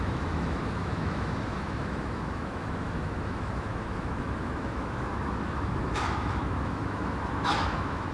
High Street St Nicholas Avenue
People come to the machine
to pay for parking
Roofers unload ladders
and climb onto the roof
one appears above the roofline
standing on the flat roof of a loft extension
Two runners go/come
from the terraced houses behind me
A flock of racing pigeons flies overhead
England, United Kingdom, 18 January, 10:25